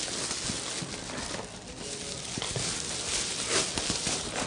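Plastic shopping bag rustling and crinkling as groceries are put into it, with the loudest rustles at the start and about three and a half seconds in.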